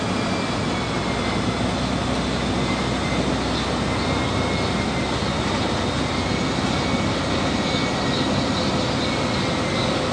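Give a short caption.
PAZ 320414-14 bus on the move, heard from inside the cabin: steady engine and road noise, with a thin whine that rises and falls in pitch.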